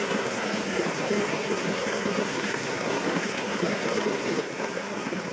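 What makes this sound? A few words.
stream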